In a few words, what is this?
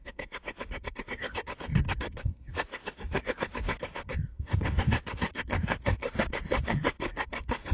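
coconut grater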